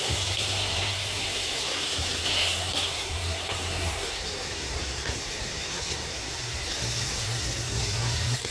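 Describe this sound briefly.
A spicy braise of eggs and chicken sizzling in a metal wok, with now and then a light click.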